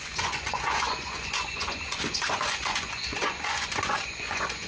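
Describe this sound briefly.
Several dogs eating together from one shared bowl: a busy, irregular run of short smacking and chewing clicks.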